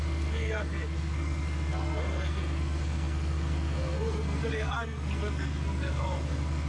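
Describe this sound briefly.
An engine running steadily with a deep, even drone, under the chatter of many voices.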